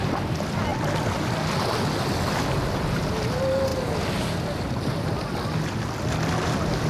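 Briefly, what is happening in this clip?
Motorboat engine running steadily under way, a low hum under the rush of the hull's wake and spray, with wind on the microphone.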